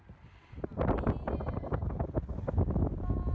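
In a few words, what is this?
wind noise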